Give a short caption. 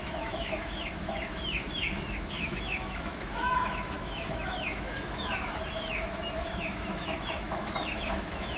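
Chickens: chicks peeping rapidly in short high falling notes, with a hen's lower clucking coming in at times.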